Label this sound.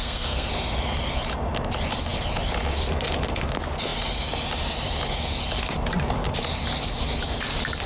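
spray can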